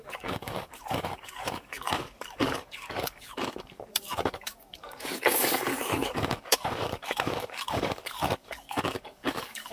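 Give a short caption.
Close-up eating sounds of a soft-serve ice cream cone being bitten, licked and chewed: many short, irregular mouth clicks and smacks in quick succession.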